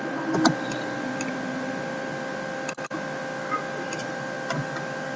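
A few faint, scattered computer-mouse clicks over a steady low electrical hum.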